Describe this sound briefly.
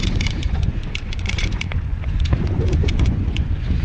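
Wind buffeting the microphone while a mountain bike rides down a dirt singletrack, with tyres rumbling over the trail and frequent short clicks and rattles from the bike over bumps.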